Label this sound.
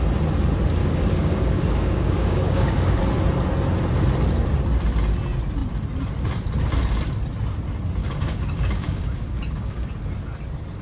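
minibus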